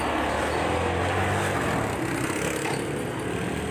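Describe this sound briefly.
Small motorcycle engine running as the bike rolls slowly.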